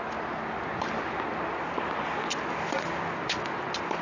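Tennis balls being struck by rackets and bouncing on a hard court: a string of sharp pops, the loudest about three seconds in.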